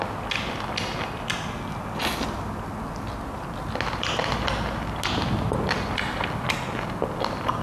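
Close-miked eating sounds as fried fish is eaten by hand: chewing and lip smacks in a string of irregular sharp clicks, busiest in the first second and a half and again from about four seconds in.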